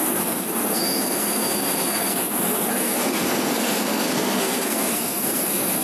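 Coaches of a departing passenger train rolling steadily over the rails, with a thin, high wheel squeal about half a second in that lasts roughly a second and a half.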